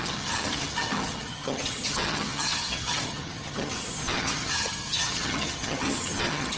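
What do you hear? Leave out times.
Dragon fruit grading machine running: a continuous mechanical clatter with frequent irregular knocks from its conveyor of tilting cups.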